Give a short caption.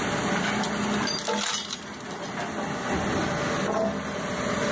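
2003 Sierra T500 hydraulic shear-logger-baler working scrap steel: a steady low hum from the machine runs throughout, broken by irregular loud clanks and cracks as the metal is pressed and sheared.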